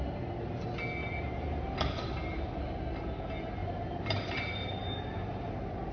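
Four sharp metal clinks of gym machine weights, a second or two apart, as a glute kickback machine is worked through its reps. Under them runs a steady low hum.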